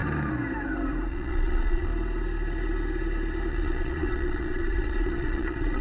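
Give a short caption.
Quad ATV engine running.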